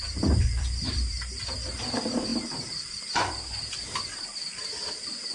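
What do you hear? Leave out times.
Chorus of night insects chirring steadily, a continuous high-pitched pulsing trill.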